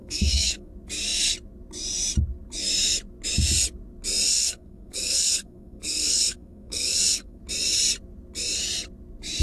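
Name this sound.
barn owl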